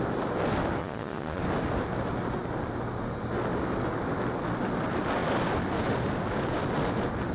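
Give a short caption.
Car driving on a city street, heard from a dashcam inside the cabin.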